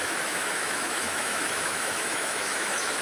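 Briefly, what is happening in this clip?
A forest stream running over rocks: a steady, even rush of water.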